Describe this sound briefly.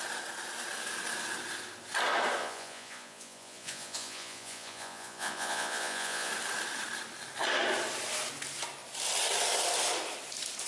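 Steel plastering spatula scraping across firm, part-set gypsum plaster on a window reveal, trimming it flat.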